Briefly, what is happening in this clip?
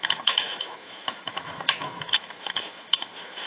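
Scattered light clicks and taps.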